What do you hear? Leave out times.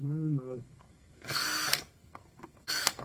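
Cordless drill run in two short bursts, each with a high motor whine, as it bores into a small wooden disc.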